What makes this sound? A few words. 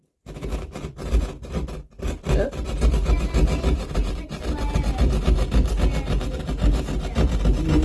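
drywall saw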